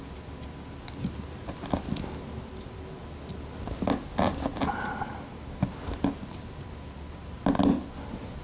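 A sharp chisel cutting into a thick leather guitar strap pressed on a wooden board: a handful of short, separate cuts and taps with quiet between them, the loudest near the end. The chisel is paring material from the inside of the strap so a strap-lock nut and washer can seat.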